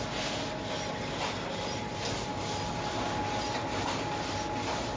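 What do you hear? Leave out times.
Three-deck vibrating sieve running, a steady rattling hiss of grain shaking across its screens.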